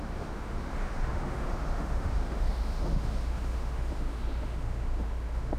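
City street traffic noise: a steady low rumble with an even background hiss, and a few faint taps in the second half.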